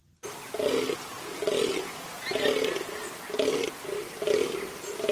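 Fallow deer buck groaning in the rut: a deep call repeated about once a second, starting about half a second in, over a steady hiss.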